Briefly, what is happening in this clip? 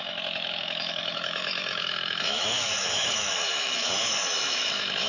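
Chainsaw cutting an angled notch into a thick wooden beam, running without a break, its engine pitch rising and falling with the throttle.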